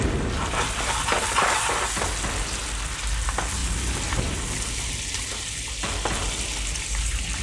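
Spinach sizzling and wilting in a hot frying pan as it is tossed with tongs, with sharp clicks of the tongs against the pan. The sizzle jumps louder just after the start.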